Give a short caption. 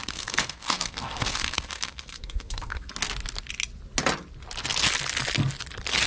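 Plastic packaging crinkling and crackling as it is handled, a dense run of short crackles and rustles.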